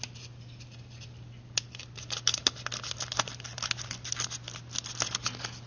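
A foil Pokémon booster pack crinkling and crackling in the hands as it is handled, starting sharply about one and a half seconds in after a near-quiet start.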